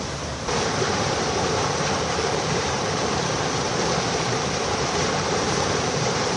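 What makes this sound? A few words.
floodwater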